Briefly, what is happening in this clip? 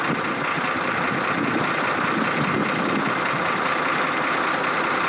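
WESTbahn Stadler KISS double-deck electric multiple unit approaching the station, a steady running noise that grows slowly louder as it nears.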